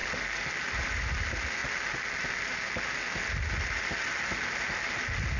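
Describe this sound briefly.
Ground turkey and vegetables sizzling in a frying pan, a steady hiss with a few dull low bumps.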